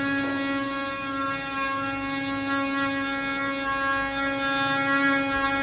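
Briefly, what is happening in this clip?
Small DC water pump and cooling fan of a homemade copper-coil cooler running, a steady electric hum with a row of even overtones.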